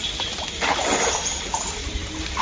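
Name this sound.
water splash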